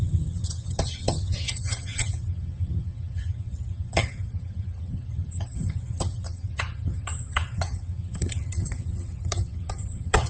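Great tit pecking at a strip of tape and the wall with its beak: a quick run of sharp taps and ticks, then scattered single taps. From about five and a half seconds in it gives several very short, high, thin calls.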